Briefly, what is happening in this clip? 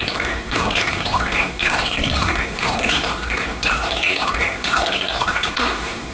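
A wooden ball with a bell inside rolling down the spiral of thin wooden rods of a Miura Kiji 'Sazanami' toy, tapping rod after rod in quick, xylophone-like wooden tones with a light tinkle.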